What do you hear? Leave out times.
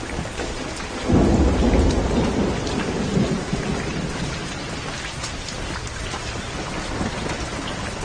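Steady rain falling on water and ground.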